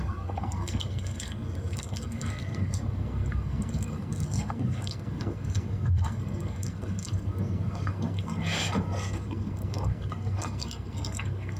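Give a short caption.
Close-miked eating sounds: wet chewing of mouthfuls of basmati rice with chicken liver curry, with fingers squishing and mixing rice and curry on a steel plate, and many small, sharp clicking sounds.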